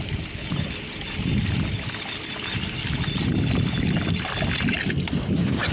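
Water sloshing and trickling, swelling and fading, with a few sharp clicks near the end.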